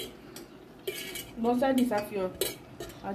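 Metal cookware clattering: a fork and stainless-steel pots and pans clink sharply several times while food is served from the pan. A voice is heard talking briefly in the second half.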